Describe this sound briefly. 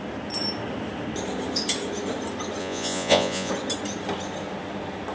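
Hand tools clicking and clinking against a motorcycle's fasteners and metal parts.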